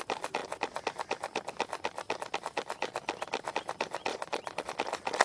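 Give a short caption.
Plastic pencil box rattling as it is shaken by hand, its contents clattering inside.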